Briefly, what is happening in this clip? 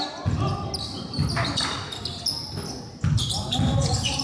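Basketball bouncing on a hardwood gym floor as it is dribbled, each bounce a sharp thud with hall echo.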